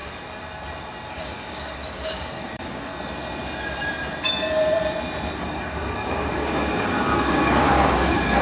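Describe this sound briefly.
An HTM RegioCitadis low-floor tram approaches round a curve and passes close by, its wheels rumbling and clattering over the rails, with steady whining tones above the rumble.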